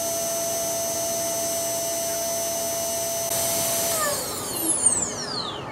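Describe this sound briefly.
XNOVA RM1407-3500KV brushless motor spinning with no propeller on a thrust stand.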